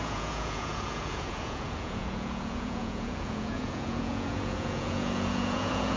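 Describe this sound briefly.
Scania K230UB bus's five-cylinder diesel engine pulling away from the stop.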